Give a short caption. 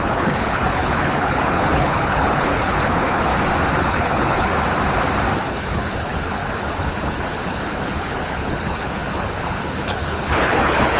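Steady rush of water from a rocky stream, its level jumping up or down abruptly a few times.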